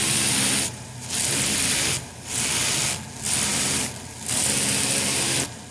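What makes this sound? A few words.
dental drill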